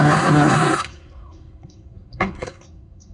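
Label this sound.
drill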